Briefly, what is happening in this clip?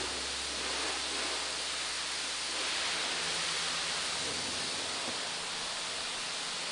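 Steady rushing noise, even and unbroken, with a low hum underneath that shifts a few times.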